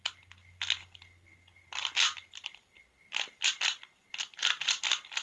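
A 3x3 Rubik's Cube turned rapidly by hand during a fast solve: sharp plastic clicks and clacks as the layers snap round, in quick irregular runs with short pauses between them.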